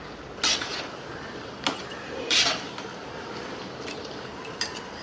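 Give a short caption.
Metal spatula stirring thick milk-and-rice pudding in a metal pan.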